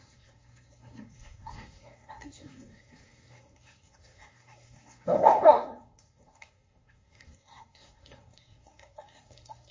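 A dog barks once, short and loud, about five seconds in. Around it are faint scattered clicks from Bull Terrier puppies eating soft food out of stainless-steel bowls.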